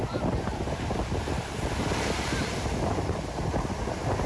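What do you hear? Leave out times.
Ocean waves breaking and surf washing through the shallows, with heavy wind rumbling on the microphone.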